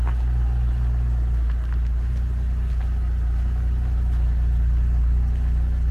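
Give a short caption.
Chevrolet Niva's four-cylinder engine idling with a steady low exhaust hum that grows louder toward the rear of the car. The rusted-out middle exhaust section with the catalytic converter has been replaced, and the car is now quieter from every side except from behind.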